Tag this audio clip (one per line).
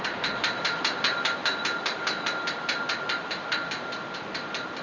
ambience
flagpole